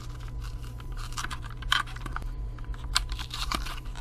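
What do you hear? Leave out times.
Small clicks and scrapes of a 9-volt battery being snapped onto its clip and pushed into a plastic battery compartment, over a steady low hum.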